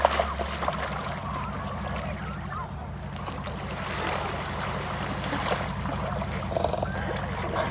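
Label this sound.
water splashing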